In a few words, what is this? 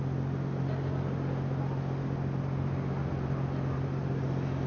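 machinery hum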